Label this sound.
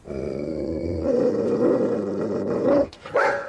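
dog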